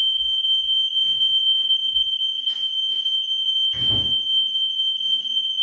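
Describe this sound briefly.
Smoke alarm sounding, set off by cooking smoke.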